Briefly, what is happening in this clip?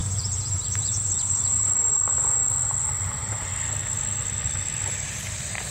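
Steady high-pitched drone of a late-summer insect chorus, crickets or katydids, over a low steady rumble.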